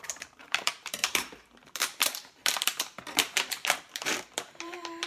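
Thin plastic water bottles crackling and clicking as they are squeezed and pierced with scissors, a rapid, irregular run of sharp crinkles, really noisy. Near the end a voice holds a steady note.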